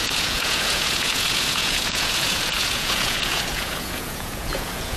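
Mountain bike tyres rolling over a gravel path: a steady crunching hiss with scattered small crackles, easing off about four seconds in.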